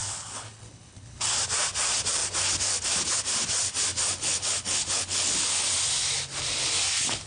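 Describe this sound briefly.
Hands rubbing and brushing across a large painted canvas in quick repeated strokes.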